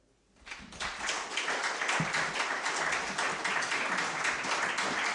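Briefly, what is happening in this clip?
Audience applauding.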